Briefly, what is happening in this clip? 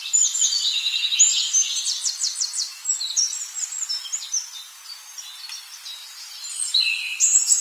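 Songbirds singing.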